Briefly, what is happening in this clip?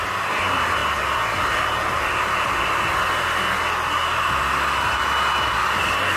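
Babyliss Pro Nano Titanium mini travel hair dryer running steadily, a rushing blast of air with a faint high whine, aimed at the roots of long hair.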